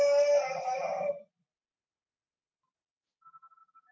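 A loud, high-pitched drawn-out vocal cry lasting about a second and a half, its pitch rising slightly partway through.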